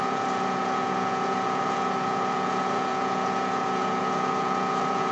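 Steady electrical hum made of several constant tones, unchanging throughout.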